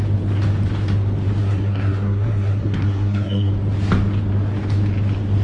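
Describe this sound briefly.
Steady low hum of refrigerated glass-door display coolers.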